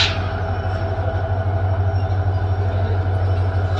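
Diesel train engine running with a steady, slightly pulsing low hum. A short loud hiss sounds right at the start.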